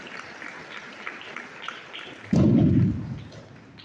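A crowd clapping, many hands at once, in a large hall. About two and a half seconds in there is a single loud, low thud that dies away over about a second.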